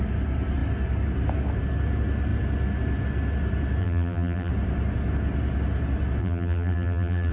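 Steady aircraft engine and cabin noise: a heavy low rumble under an even hiss, with a faint constant whine.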